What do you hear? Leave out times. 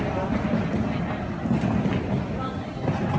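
Indistinct murmur of voices in an indoor arena, with a few short dull thuds from a horse cantering on sand footing.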